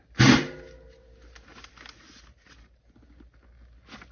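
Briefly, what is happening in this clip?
A metal blower motor being handled and set down on plastic sheeting.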